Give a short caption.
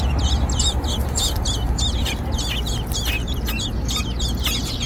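American robin nestlings begging: dense, rapid high-pitched peeping that goes on without a break, over a low steady rumble.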